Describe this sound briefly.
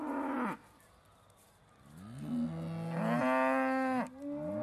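Several Aussie Red dairy cows mooing.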